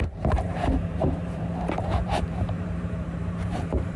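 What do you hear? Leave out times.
Handling noise as a camera is picked up, moved and set down.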